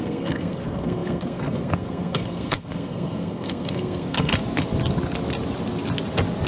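Nylon gear pouches and their buckles and snaps being handled and fitted onto a tactical vest: scattered clicks, light rattles and rustling, with one sharp, much louder click between two and three seconds in. A steady low hum runs underneath.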